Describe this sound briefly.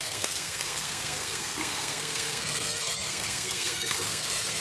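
Sliced onions, green chillies and curry leaves sizzling in hot oil in a frying pan as they are stirred, a steady crackling hiss.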